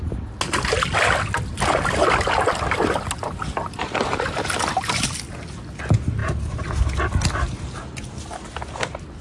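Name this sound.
water splashing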